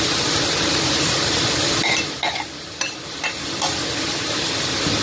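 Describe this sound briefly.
Banana blossom, cassava leaves, chicken and tempeh being stirred into spice paste sizzling in a pan, with sharp clinks of the utensil against the pan.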